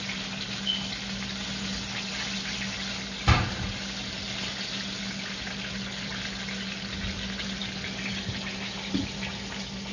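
Breaded chicken wings deep-frying in hot oil in a wok, a steady crackling sizzle. A single sharp tap about three seconds in.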